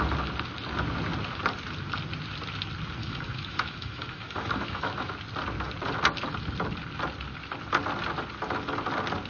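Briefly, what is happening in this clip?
Steady heavy rain.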